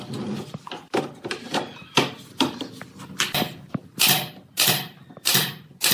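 Pneumatic nail gun firing nails into a wooden frame: sharp clacks, with lighter clicks at first and then four loud shots in quick succession from about three and a half seconds in.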